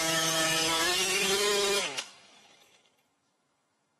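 Two-stroke gas engine of a Losi 5ive-T 1/5-scale RC truck running at high revs, rising briefly in pitch and then holding. It cuts out abruptly about two seconds in, with a sharp click and a short fading noise after it. The engine stops for good: the owner finds it blown.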